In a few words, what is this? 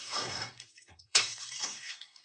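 pouring water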